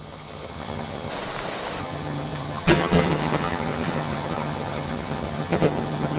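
Thunderstorm: steady rain hiss fades in, then a sudden loud thunderclap about two and a half seconds in, followed by several further rumbles of thunder.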